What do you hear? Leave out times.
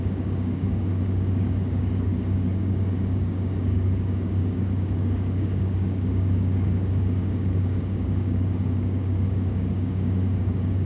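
Cessna Caravan's single turboprop engine and propeller heard inside the cabin in flight: a loud, steady drone with a strong deep hum that does not change.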